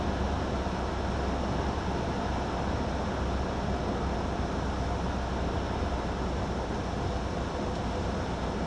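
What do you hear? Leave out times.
Piston engine of a high-wing single-engine light aircraft running steadily on final approach, heard inside the cabin.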